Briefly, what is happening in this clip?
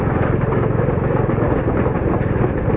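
Motorcycle riding over a wooden-plank bridge: the engine running under a dense rumble and clatter from the tyres on the boards.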